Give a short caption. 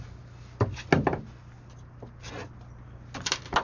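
Several irregular knocks and clatters.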